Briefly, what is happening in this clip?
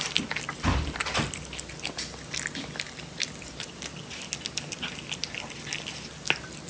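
Cats eating wet canned cat food from a bowl: faint, irregular chewing with small wet clicks.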